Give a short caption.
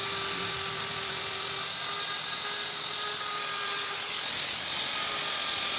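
Hand-held electric router running at speed, its small carving bit cutting a relief design into a wooden board: a steady high whine mixed with cutting noise.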